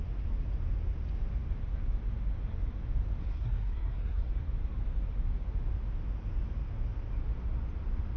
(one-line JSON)
{"title": "Athen, Piräus, harbour - ship horn and drone of leaving cruise liner", "date": "2016-04-05 21:20:00", "description": "two cruise liners blow their horns, while one is leaving the harbour at Piraeus. Deep drone of diesel engines, city hum.\n(Sony PCM D50, Primo EM172)", "latitude": "37.95", "longitude": "23.64", "altitude": "2", "timezone": "Europe/Athens"}